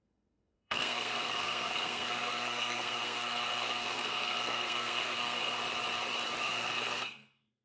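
1971 Novar Nitegard portable burglar alarm's siren (model MP 120-S) going off: a loud, unwavering blare that starts abruptly about a second in, holds at a fixed pitch for about six seconds and dies away near the end. It is the unit's high-decibel alarm, set off by noise with the siren switched on.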